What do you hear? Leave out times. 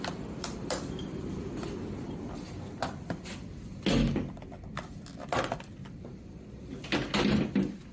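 A door or cabinet being handled: several light clicks and three heavier knocks.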